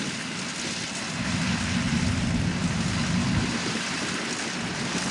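Kubota rice combine harvester running steadily as it cuts lodged rice: a continuous engine and machinery drone that grows somewhat louder about a second in.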